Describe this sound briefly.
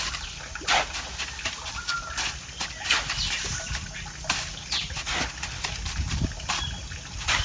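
A shovel scooping and scraping damp cement mix into a mould while a wooden stick tamps it down around a bamboo tube.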